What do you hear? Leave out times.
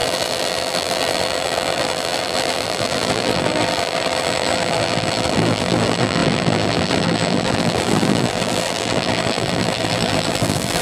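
LMS Class 5MT 'Black Five' 4-6-0 steam locomotive running slowly past with its coaches, wheels clattering over rail joints and pointwork.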